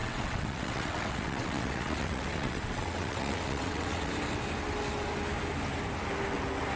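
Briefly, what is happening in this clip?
Steady vehicle noise: engine hum and road rumble, with faint engine tones drifting slowly up and down in pitch.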